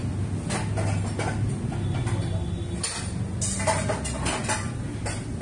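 Wooden spatula stirring sliced onions in oil in a wok, scraping and knocking against the pan, with a quick cluster of knocks about three and a half seconds in.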